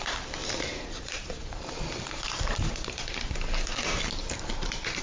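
Plastic wrappers of Kinder Milk Slice snack cakes crinkling and crackling as they are peeled open and handled, with one soft low bump about two and a half seconds in.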